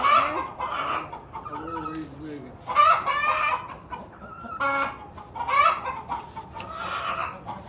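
Chickens clucking and calling, in repeated bursts every couple of seconds.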